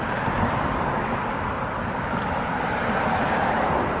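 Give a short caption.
Road traffic on a multi-lane street, cars driving past close by, the sound swelling and fading as each one goes by.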